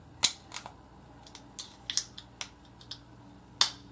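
Irregular sharp clicks and snaps of small plastic being picked and pried at with scissors tips, trying to free a piece stuck in a small bottle. There are about six or seven clicks, the loudest about half a second in and near the end.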